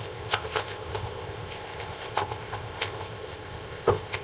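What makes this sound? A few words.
screwdriver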